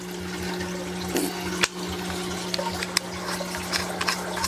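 Low steady pump hum with running, trickling water from a recirculating deep water culture hydroponic system, and a few light clicks as a small pump's hose fitting is handled.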